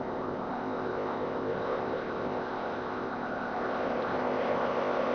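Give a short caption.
Subaru Impreza WRX STI's turbocharged flat-four engine heard from inside the cabin, accelerating.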